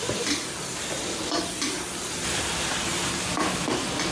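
Cucumber and egg sizzling in an electric wok while a metal spatula stirs and scrapes them, with a few sharp knocks of the spatula against the pan.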